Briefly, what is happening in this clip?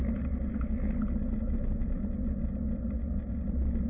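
Steady low rumble of riding noise on a bicycle-mounted camera's microphone: wind and road noise while cycling.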